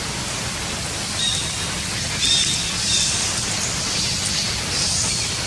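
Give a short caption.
Steady background hiss over a low rumble.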